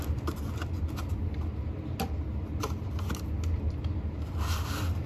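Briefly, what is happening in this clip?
Cardstock treat box being handled on a cutting mat.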